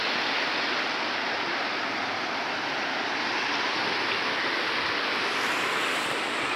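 Fast-flowing river water rushing steadily over a rocky bed, an even hiss of moving water.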